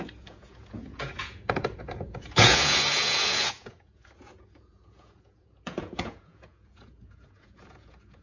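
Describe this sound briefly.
Cordless power ratchet running in three short bursts, undoing the air-intake fasteners.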